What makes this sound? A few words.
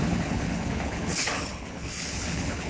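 truck engine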